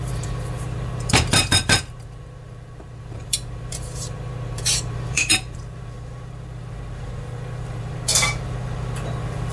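Metal grater and utensils clinking against a ceramic bowl: a quick run of four sharp clinks about one and a half seconds in, then a few single clinks, over a steady low hum.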